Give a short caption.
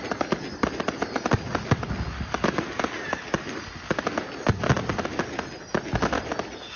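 Fireworks going off in a dense, continuous barrage of pops, bangs and crackle.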